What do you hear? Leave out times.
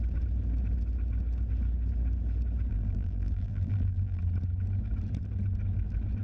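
Snowmobile engine running steadily while the sled rides along a packed snow trail.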